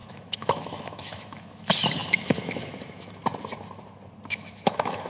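Tennis rally on a hard court: sharp pops of rackets striking the ball and of the ball bouncing, coming about every second or so.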